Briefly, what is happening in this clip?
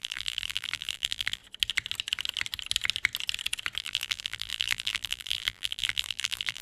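Typing on a KFE custom keyboard with NovelKeys Cream linear switches lubed with 205g0, a polycarbonate plate and GMK keycaps: a fast, steady run of keystrokes.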